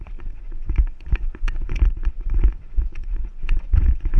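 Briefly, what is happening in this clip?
Mountain bike riding fast down rooty dirt singletrack: the tyres running over dirt and roots, and the bike rattling with frequent sharp knocks and clicks over a heavy low rumble.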